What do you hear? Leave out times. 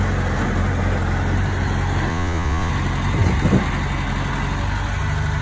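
Heavy diesel engine of earthmoving machinery running steadily, with a few sharp knocks.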